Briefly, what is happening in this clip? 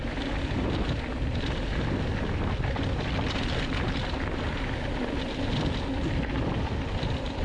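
Motorcycle engine running steadily under way, with wind rushing over the microphone.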